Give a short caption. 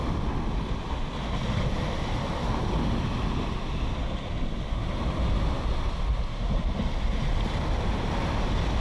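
Small sea waves breaking close by on a sandy shore and washing in around rocks.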